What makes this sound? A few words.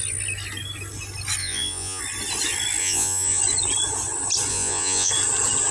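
bird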